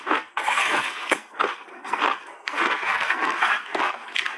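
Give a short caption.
Close-miked chewing of crunchy refrozen shaved ice: a dense, continuous crackling crunch, with several louder stretches of crunching as the ice breaks between the teeth.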